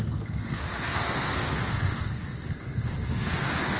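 Wind buffeting the microphone, a fluttering rumble, over the steady wash of small waves on the lakeshore, which swells for a moment between about one and two seconds in.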